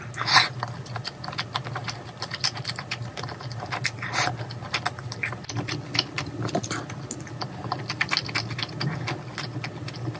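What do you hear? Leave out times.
Eating sounds: chewing and slurping noodles, with sharp clicks of wooden chopsticks against the bowl.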